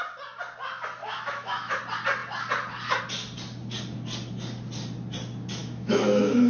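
A man laughing hard: a run of short, breathy belly-laugh bursts, then a louder voiced outburst about five and a half seconds in.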